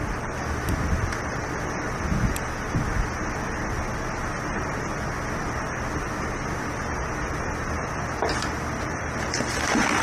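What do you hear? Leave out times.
Steady hiss of an air traffic control radio channel between transmissions.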